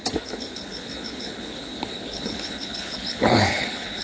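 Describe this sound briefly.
Insects chirping steadily in the background.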